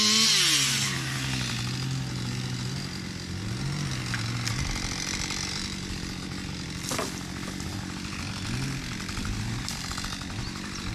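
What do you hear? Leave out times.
Petrol chainsaw idling and being revved to full throttle in about six bursts as it cuts wood.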